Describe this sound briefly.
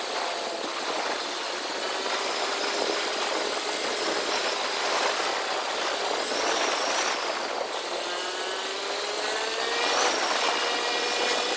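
Motorcycle engine under way, its pitch climbing as it accelerates and dropping as it shifts or eases off, several times over.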